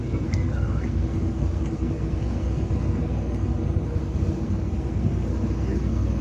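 City bus in motion heard from inside the passenger cabin: a steady low drone of engine and road noise with a faint steady hum, and a short wavering squeak about half a second in.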